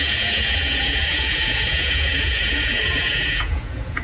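A long drag on a vape tank atomizer fired from an e-hookah handle: a steady hiss of air drawn through the tank as the coil fires. It cuts off suddenly about three and a half seconds in.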